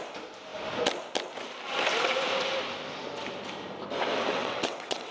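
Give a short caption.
Airsoft guns firing scattered single shots, about seven sharp pops at irregular spacing, over a constant background din.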